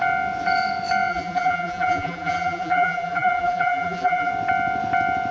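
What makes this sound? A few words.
train horn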